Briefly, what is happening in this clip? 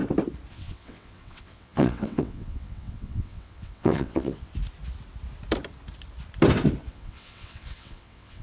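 Wood being chopped by hand.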